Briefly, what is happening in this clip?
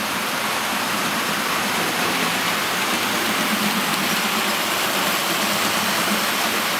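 00 gauge model trains running on the layout track.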